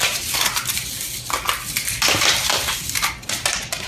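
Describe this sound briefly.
A Scottish terrier scuffling after a Hexbug toy: an irregular run of quick clicks, scrapes and rustling as it paws and snaps at the bug on tile and rug.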